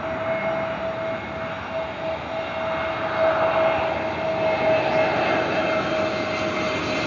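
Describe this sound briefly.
Airbus A320neo jet engines whining as the airliner comes in low to land and passes by.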